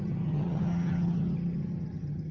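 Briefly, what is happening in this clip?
A motor vehicle passing by.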